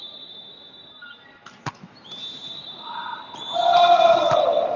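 Volleyball rally in a large hall: a single sharp strike of the ball about one and a half seconds in, then spectators' shouting and cheering swelling loudly from about three seconds in as the point is won, over a steady high-pitched tone.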